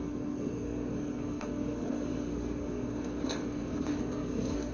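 Homemade Stirling engine's wire crankshaft and linkage clicking at uneven intervals as it turns, the loudest clicks about one and a half seconds in and near the end, over a steady low hum.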